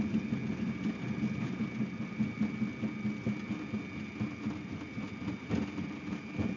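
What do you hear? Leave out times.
Airliner on its landing rollout, heard from the cockpit.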